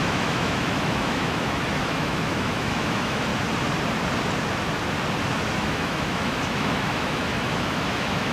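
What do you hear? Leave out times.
Big ocean swell breaking heavily over a shallow rock slab: a steady rush of surf.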